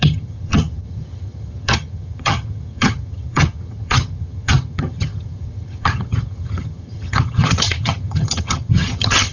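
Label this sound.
slime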